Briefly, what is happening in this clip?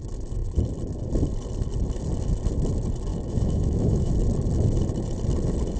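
Steady low rumble of a ride along a rough gravel track.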